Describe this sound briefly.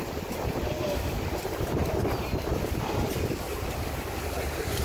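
Wind buffeting the microphone, a steady uneven low rumble, with faint indistinct voices in the background.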